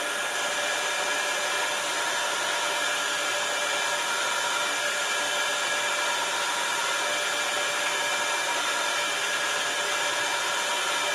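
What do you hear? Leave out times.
Electric meat grinder with a sausage-stuffing tube running steadily, its motor whirring without a break as sausage meat is pushed through into the casing.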